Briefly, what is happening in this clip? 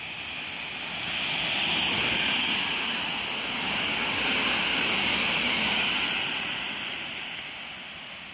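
Electric multiple-unit passenger train running through a station at speed: a rushing noise of wheels on rail and air.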